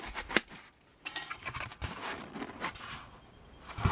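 A couple of sharp clicks at the tabletop vacuum former's clamp frame. Then, after a short gap, rustling and crackling as the thin vacuum-formed plastic sheet is lifted off and handled, with scattered small knocks.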